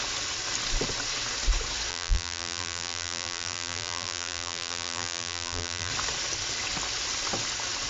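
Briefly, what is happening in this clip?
Flour-dredged chicken pieces deep-frying in a pan of hot oil: a steady sizzle, with a few short louder pops scattered through.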